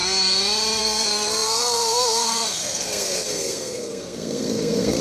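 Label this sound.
RC car engine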